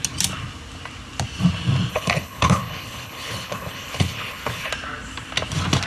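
Irregular small clicks and rattles of metal hand-mixer beaters being handled in their plastic sockets, with the mixer switched off. The loudest click comes about two and a half seconds in.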